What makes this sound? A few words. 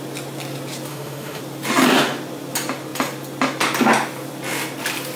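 jewelry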